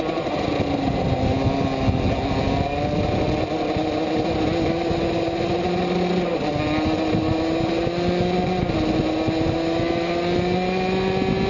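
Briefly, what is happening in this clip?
KZ2 kart's 125cc two-stroke shifter engine under hard acceleration, its pitch climbing and dropping back again and again as it revs through the gears and backs off.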